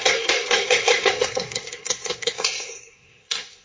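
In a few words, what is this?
metal clinking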